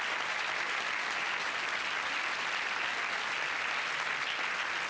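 Studio audience applauding, a steady even clapping that holds throughout.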